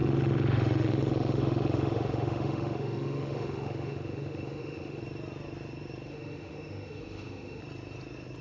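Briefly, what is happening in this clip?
A motor vehicle's engine passing by.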